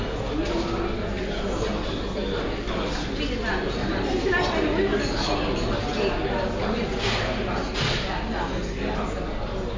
berlin, kurfürstenstraße, inside cafe einstein
soundscape of the interior of the cafe einstein in the early afternoon
soundmap d: social ambiences/ listen to the people - in & outdoor nearfield recordings
Berlin, Germany, 19 May 2009